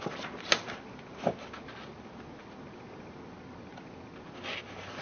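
Pages of a glossy booklet being handled and turned, the paper rustling with a sharp flick just under half a second in and another rustle around four and a half seconds in.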